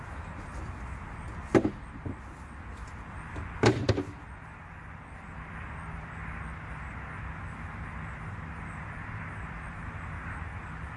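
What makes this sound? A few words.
beehive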